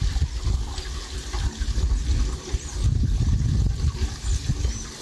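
Gusty wind buffeting the microphone, a low rushing rumble that swells and eases, with a few faint bird chirps high above it.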